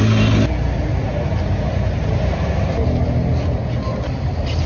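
Motor vehicle engine running steadily amid street traffic noise, with an abrupt change in the sound under half a second in.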